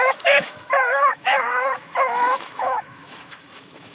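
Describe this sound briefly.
Rabbit-hunting hounds baying as they run a rabbit's trail.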